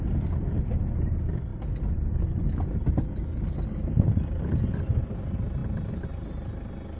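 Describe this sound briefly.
A car driving on a rough dirt mine road, heard from inside.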